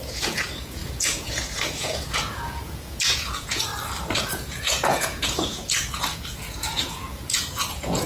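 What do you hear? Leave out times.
Close-up chewing and biting of crisp food, a mouthful of rice with crunchy fried dried salted fish and raw vegetables, giving irregular sharp crunches and wet mouth sounds, some bites louder than others.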